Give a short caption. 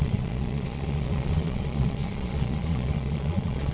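An uneven low rumble.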